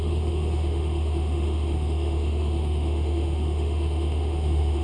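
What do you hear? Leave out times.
Cessna 152's Lycoming O-235 four-cylinder engine and propeller running at taxi power.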